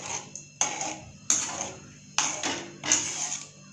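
Metal slotted spatula scraping and knocking against a metal kadai as soup is stirred continuously, in about five quick strokes.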